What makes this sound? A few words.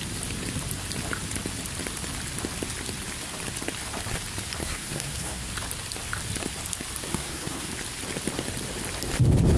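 noise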